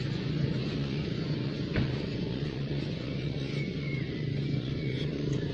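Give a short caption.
A steady low engine hum, like a motorcycle idling, runs throughout.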